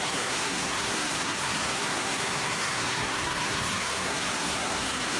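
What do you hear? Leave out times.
Large multi-tiered waterfall pouring over rock ledges: a steady, dense rush of white water.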